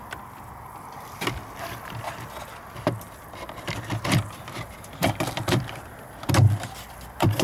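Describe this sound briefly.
Hard plastic clicks, rattles and knocks as a Skoda Fabia's hazard light switch and dashboard vent trim are handled and pressed into place.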